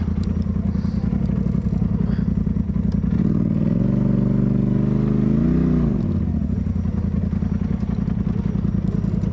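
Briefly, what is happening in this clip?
Polaris RZR side-by-side engine running at a steady pace under the driver, heard from the cab.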